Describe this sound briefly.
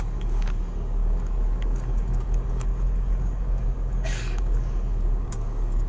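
Engine and road noise inside a moving car's cabin.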